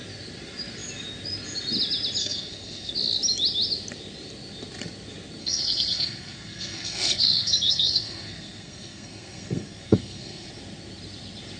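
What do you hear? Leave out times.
A songbird singing.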